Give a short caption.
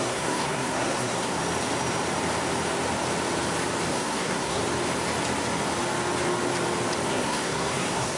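Steady drone of a heavy engine running at a constant speed, a broad rushing noise with faint steady tones in it.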